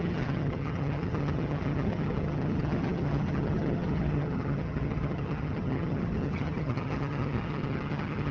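Wind buffeting the microphone and engine noise of a moving open-sided vehicle. From about six and a half seconds in, a steady engine hum comes through more clearly under the wind noise.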